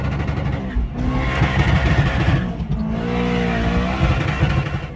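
A car engine revving in a few surges, its pitch climbing and falling, fading out near the end.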